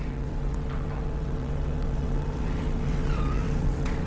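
Steady low electrical hum with even background noise, no other event standing out.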